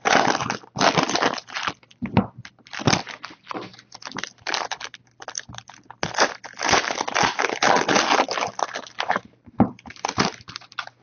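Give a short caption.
Trading-card pack wrappers crinkling and tearing as packs are opened and handled, in irregular bursts with short pauses between them.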